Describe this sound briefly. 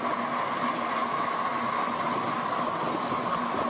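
Ride-on live steam miniature train rolling along the track, heard from a riding car: a steady running noise with a constant high ringing tone.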